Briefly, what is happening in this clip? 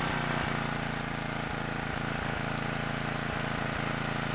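10 hp Tecumseh snowblower engine, a single-cylinder four-stroke, running steadily.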